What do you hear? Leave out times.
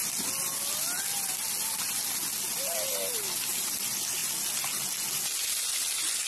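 Steady splashing hiss of a small fountain's low water jets falling back into the basin.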